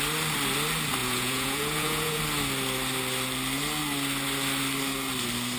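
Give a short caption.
Yamaha Waveblaster 701 two-stroke twin running hard at a steady pitch under the hiss of water spray and wind.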